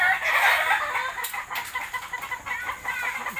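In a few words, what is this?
chicken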